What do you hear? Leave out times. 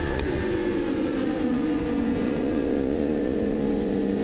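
2022 BMW S1000RR inline-four engine at track speed, heard onboard.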